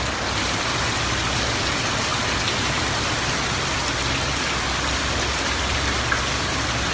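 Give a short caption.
Steady rain falling, an even hiss.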